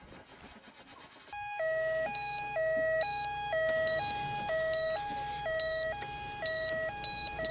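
Ambulance two-tone hi-lo siren, switching back and forth between a low and a high note. It starts about one and a half seconds in and speeds up near the end.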